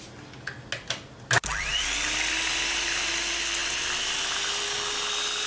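A few light clicks, then an electric hand mixer switches on about one and a half seconds in. Its motor whine rises quickly and then runs steady, creeping slowly higher, as the twin beaters whisk egg whites and sugar.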